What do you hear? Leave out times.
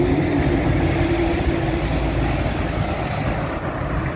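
A bus passing on the road, its engine giving a steady low drone that slowly fades away.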